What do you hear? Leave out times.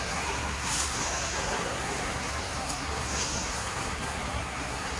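Outdoor ambience: a steady low rumble with faint high-pitched calls coming and going, and a few soft clicks.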